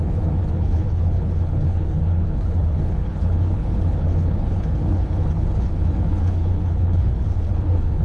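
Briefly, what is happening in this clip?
Motorhome driving at a steady speed, heard from inside the cab: a constant low drone of engine and tyres on the road.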